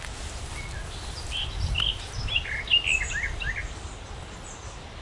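A small bird singing a quick run of short chirping notes for about two seconds, over a steady low rumble.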